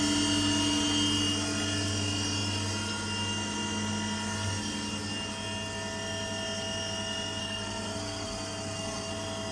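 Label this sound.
milling machine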